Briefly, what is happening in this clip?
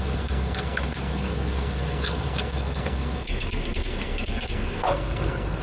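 Pasta and vegetables sizzling in a frying pan as frozen basil pesto cubes are stirred in, with repeated sharp clicks of chopsticks and a wooden spatula against the pan.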